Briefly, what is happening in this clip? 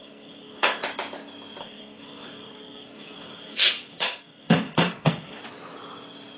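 A TV remote being knocked and slapped about when the set won't turn on.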